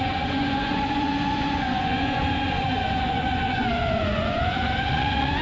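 FPV quadcopter's brushless motors and folding propellers whining steadily, heard from the drone itself with wind rushing over the microphone. The pitch sags and then climbs sharply near the end as the throttle changes.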